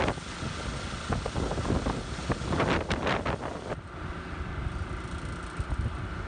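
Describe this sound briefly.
Motorboat running steadily at speed, its engine humming at a constant pitch.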